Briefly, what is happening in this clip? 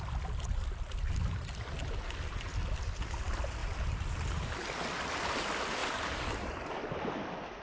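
Sea waves washing on the shore, with wind buffeting the microphone.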